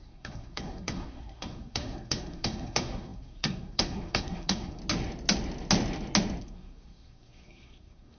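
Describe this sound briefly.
Small hammer striking split bamboo slats against a bamboo crossbar.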